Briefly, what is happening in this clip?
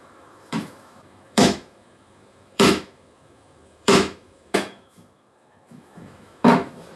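Hammer driving small nails through a thin wooden bar: about nine sharp taps at an uneven pace, some of them in quick pairs.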